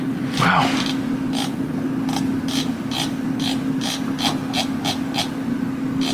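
Light, irregular clicks, about two to three a second, of someone working a computer's keys and mouse, over a steady low hum. A short spoken "wow" about a second in is the loudest sound.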